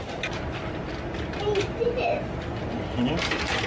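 Cheese scraped on a metal box grater: a few faint scraping strokes, more of them near the end, with soft voices murmuring.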